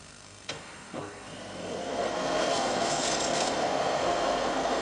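A vacuum cleaner switched on with a click about half a second in, its motor whine rising as it spins up, then running steadily with a full suction rush.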